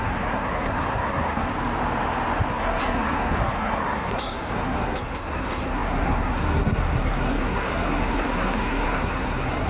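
Steady road-traffic noise that dips briefly about halfway through and then swells again.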